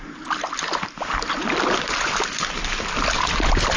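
Small hooked brook trout splashing and thrashing at the water's surface close to the shore, the quick irregular splashes building louder from about halfway through.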